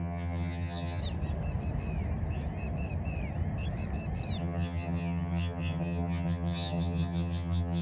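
Several birds calling: many short, high calls, a few each second and overlapping, over a low steady rumble.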